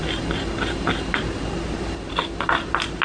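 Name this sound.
food garnishing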